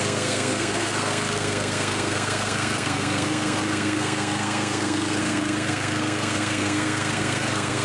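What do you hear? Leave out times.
Petrol walk-behind rotary lawnmower engine running steadily, its pitch dipping slightly now and then.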